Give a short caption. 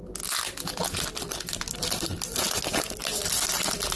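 Foil wrapper of a Pokémon trading card booster pack crinkling and tearing as it is opened by hand.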